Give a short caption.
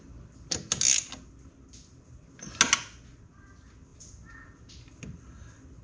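Hand tools clinking and clicking against metal while the front-differential locker actuator's bolts are snugged down.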